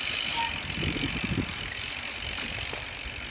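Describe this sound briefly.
Mountain bike rolling on a paved road with tyre noise, its rear freehub ratcheting as it coasts.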